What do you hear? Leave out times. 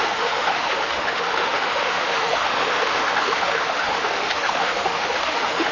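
Water splashing and trickling steadily, as from pool fountain jets and a spa spillway falling into the pool.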